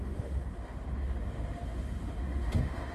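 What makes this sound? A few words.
wind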